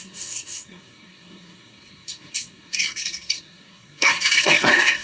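Short, faint hisses of an aerosol spray-paint can sprayed in quick bursts through a paper stencil. About three and a half seconds in comes a louder burst of handling noise with a couple of sharp knocks, as the stencil is lifted off.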